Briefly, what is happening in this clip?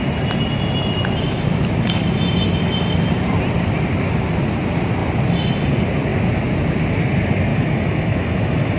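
Steady low rumble of distant road traffic.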